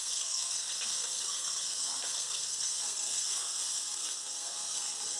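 Sliced onions sizzling steadily in hot oil with whole spices in a kadai, frying just after being added.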